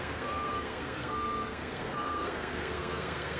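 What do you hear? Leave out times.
Shantui DH17 crawler bulldozer's diesel engine running steadily under load while pushing earth.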